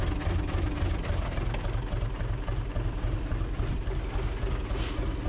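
Universal U445 DT tractor's diesel engine idling steadily.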